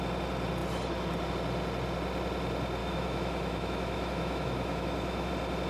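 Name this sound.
tractor engine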